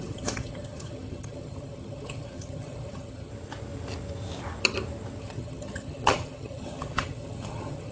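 Close-up mouth sounds of chewing a thick wet multani mitti (Fuller's earth clay) paste: sticky squishing and smacking, with a few sharp clicks, the loudest about four and a half and six seconds in.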